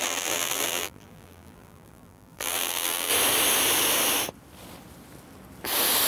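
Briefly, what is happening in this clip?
An inflatable sleeping mat being blown up by mouth.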